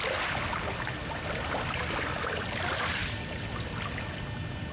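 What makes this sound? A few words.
waves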